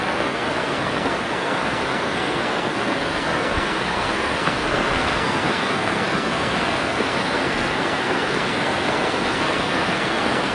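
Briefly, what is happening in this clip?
Heavy rain pouring down steadily, a dense, even hiss with no let-up.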